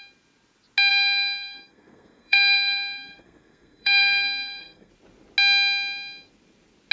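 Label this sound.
crossing bell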